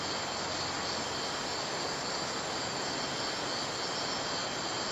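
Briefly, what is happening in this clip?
A steady, high-pitched insect chorus over an even hiss, unchanging throughout.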